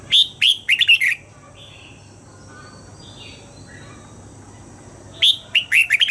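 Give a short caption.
Red-whiskered bulbul singing.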